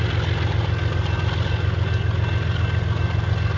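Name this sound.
diesel locomotive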